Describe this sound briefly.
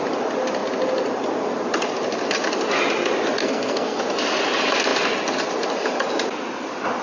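Typing on a laptop keyboard.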